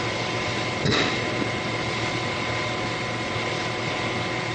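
Steady background hiss of an old sermon recording, with faint steady hum tones running through it, and one short, sharp sound about half a second in.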